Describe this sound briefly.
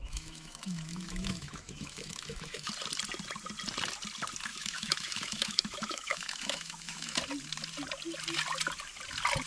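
Rice being washed by hand in water in an aluminium pot, with sloshing and small splashes.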